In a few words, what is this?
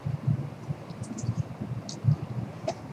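computer mouse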